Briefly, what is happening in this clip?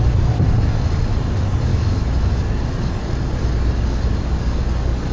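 A steady low rumble.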